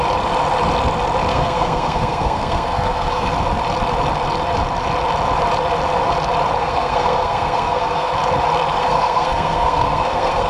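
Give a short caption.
Steady wind and road noise from a road bicycle riding at speed, picked up by a camera mounted on the bike, with a steady hum running through it.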